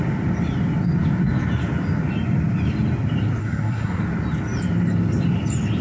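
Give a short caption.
Birds chirping now and then over a steady low outdoor rumble.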